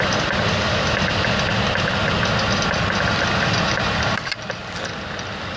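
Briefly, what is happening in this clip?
Challenger MT775E tractor working steadily while pulling a 10-furrow reversible plough. Frequent sharp clicks run over the engine sound.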